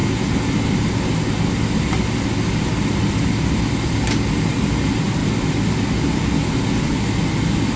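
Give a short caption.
Steady low rumble of cabin noise inside a Boeing 777-300 airliner, from its engines and air conditioning, with a few faint ticks.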